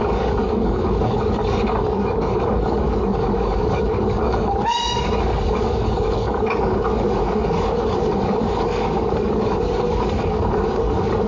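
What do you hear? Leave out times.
Peckett industrial steam locomotive running along the line, heard close up from its coal bunker as a steady, loud running noise.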